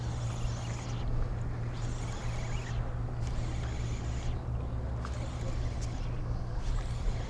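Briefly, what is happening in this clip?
Steady low rumble of wind and open water around a kayak.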